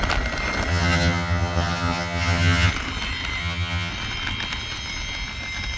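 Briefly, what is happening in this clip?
Twin 64 mm electric ducted fans of an E-flite A-10 Thunderbolt II model jet running on the runway.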